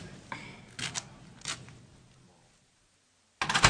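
Scattered sharp clicks and knocks over a low room hiss, with a tight cluster of louder ones near the end.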